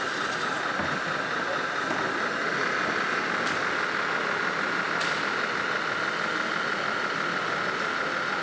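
Radio-controlled model heavy-haul truck driving slowly with a steady engine-like running sound and a constant high whine. Two faint ticks come in the middle.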